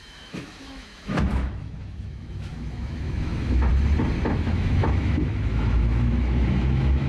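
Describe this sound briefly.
EN71 electric multiple unit pulling away, heard from inside the carriage.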